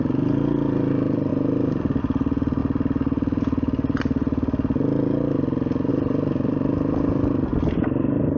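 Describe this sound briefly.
SWM RS500R enduro motorcycle's single-cylinder four-stroke engine running under way, its pitch rising and falling again and again as the throttle is opened and eased off.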